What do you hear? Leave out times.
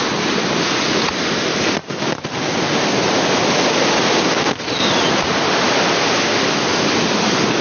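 Fireworks display.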